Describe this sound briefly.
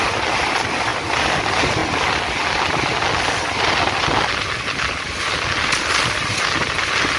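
Passenger train coach running, with wheels clattering over rail joints and a few brief wheel squeals as it moves through a station.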